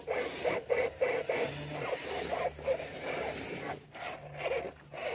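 Axial SCX10 RC crawler's electric motor and geared drivetrain whining, the pitch rising and falling as the throttle is worked, with scraping as the tyres grip and slip on crumbly sandstone.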